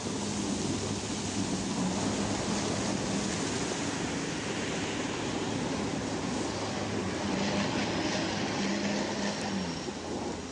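Two Sherp amphibious ATVs' engines running at a distance as the machines churn through water and broken ice and climb onto the ice, their pitch rising and falling and dropping about nine and a half seconds in, over a steady rushing noise.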